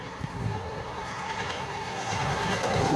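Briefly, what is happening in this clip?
A convoy of five heritage diesel locomotives (classes 31, 56, 50 and 33) approaching and passing close by, with engine noise and wheel clatter.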